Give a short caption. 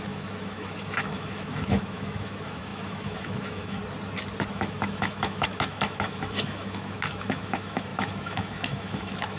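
Plastic spatula stirring a thick wet bait mixture in a plastic bowl.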